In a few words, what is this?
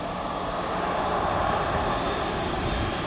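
jet engine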